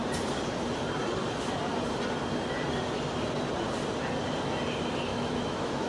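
Steady hum inside a metro train car standing at a station platform, with faint passenger voices.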